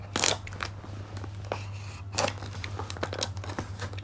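A knife blade slitting packing tape and cardboard on a cardboard box, in short irregular scraping and tearing strokes with crinkling of the tape, over a steady low hum.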